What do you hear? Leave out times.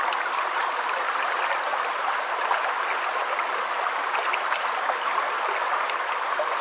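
Shallow rocky stream running over stones: a steady, even rush of water with fine splashing.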